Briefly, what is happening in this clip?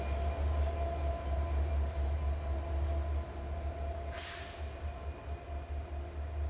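A GM-engined CFR class 65 'Jimmy' diesel locomotive passing close and moving away.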